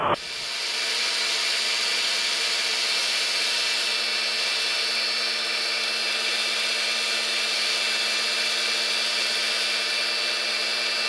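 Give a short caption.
Bridgeport milling machine running.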